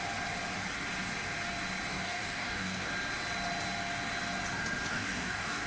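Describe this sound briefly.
Snack pellet production line machinery running steadily: a continuous mechanical hum with several steady high whining tones.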